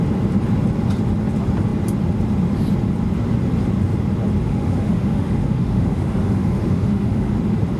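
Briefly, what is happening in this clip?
Steady low roar inside a Boeing 737-800's cabin on final approach: the CFM56-7B turbofans and the airflow over the airframe with flaps extended, heard from a seat over the wing. The roar stays even throughout.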